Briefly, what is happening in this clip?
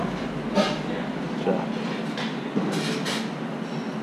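Busy professional kitchen background.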